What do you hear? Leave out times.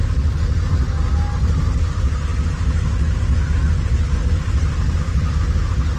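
Model train freight cars rolling past close by in a long string, their wheels on the track making a steady low rumbling clatter.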